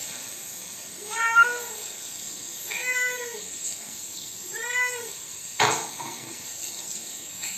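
Three meows, each rising then falling in pitch, spaced about a second and a half apart, likely from a domestic cat; a single sharp click follows about five and a half seconds in.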